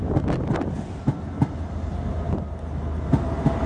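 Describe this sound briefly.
Loco-hauled passenger coaches rolling past at low speed, their wheels clicking in pairs over rail joints.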